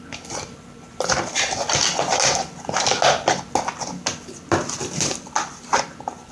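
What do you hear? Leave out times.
Homemade white-glue and borax slime, still slightly sticky, being squeezed and kneaded by hand and pulled out of a plastic tub. It makes a dense run of small wet clicks and squelches.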